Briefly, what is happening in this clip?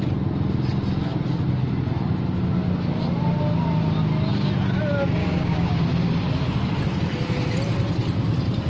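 Road traffic going by: motorcycles and other motor vehicles running past in a steady wash of engine noise that swells as individual vehicles pass.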